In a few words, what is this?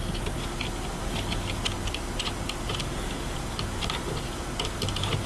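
screwdriver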